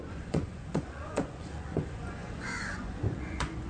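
Knife chopping raw yellowfin tuna into chunks on a wooden cutting board: about six sharp knocks of the blade on the board, roughly two a second with a pause in the middle. A crow caws once about two-thirds of the way through.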